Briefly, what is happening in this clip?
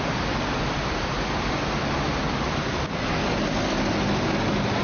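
Steady city traffic on a wet multi-lane avenue.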